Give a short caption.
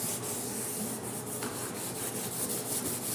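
A sheet of 3M sandpaper is rubbed by hand over a plastic car dashboard pad in quick back-and-forth strokes, scuff-sanding it for paint.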